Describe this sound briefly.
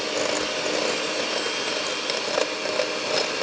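Electric hand mixer running steadily, its beaters working butter in a bowl, with a few short clicks along the way.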